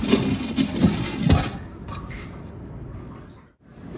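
Tomato and spice masala simmering softly under a glass lid in a frying pan on low heat, a faint steady hiss. There is a single knock about one and a half seconds in.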